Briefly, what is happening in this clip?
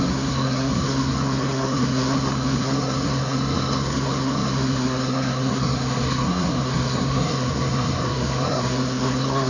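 Bobcat 324 mini excavator's diesel engine running steadily at a constant pitch while it digs, with a few brief knocks.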